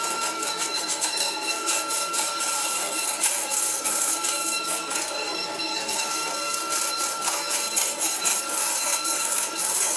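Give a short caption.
Large wood lathe spinning a big log, with a steady high whine, while a hand-held turning tool scrapes and cuts the spinning wood in a rapid, continuous clatter.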